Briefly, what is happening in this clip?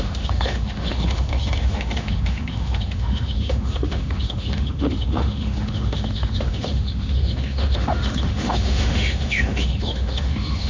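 Chickens clucking now and then, short scattered calls over a steady low rumble, with a faint high chirring in the background.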